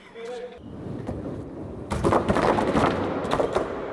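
Eight-wheel skateboard rolling on a concrete floor with a low rumble, then clattering with a run of sharp knocks in the second half as it hits the stair steps.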